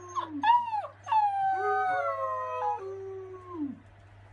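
Husky puppy howling, with a man howling along beside it: a string of long, wavering howls that sink in pitch at their ends, two voices overlapping at times. The howling stops a little after three and a half seconds in.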